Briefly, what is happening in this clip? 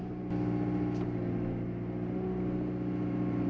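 Liebherr 914 wheeled excavator's engine and hydraulics running steadily, heard from inside the cab.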